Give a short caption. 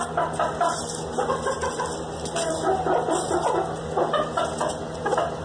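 Chickens clucking.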